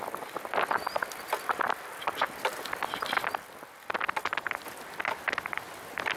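Clusters of rapid clicking and rattling from a Catrike 700 recumbent trike being ridden on a paved path, coming in bursts every half second to a second with a brief lull a little past halfway.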